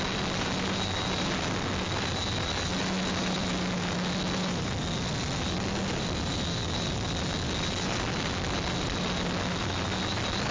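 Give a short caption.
Quanum Nova Pro (Cheerson CX-20) quadcopter's brushless motors and propellers running steadily, heard loud through the onboard camera, a low hum with a thin steady high whine over a constant rushing noise.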